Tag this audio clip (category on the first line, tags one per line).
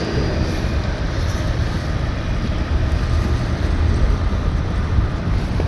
Soundscapes > Urban
recording
Tampere